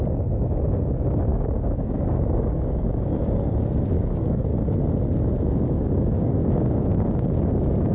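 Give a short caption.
Yamaha V-Max 1200's V4 engine running at a steady cruise, mixed with steady wind rush on the microphone as the motorcycle rides along.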